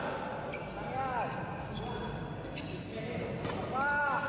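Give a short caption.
Badminton players' court shoes squeaking in short chirps on the hall floor, mixed with sharp racket strikes on the shuttlecock, ringing a little in a large hall. Voices are heard in the background.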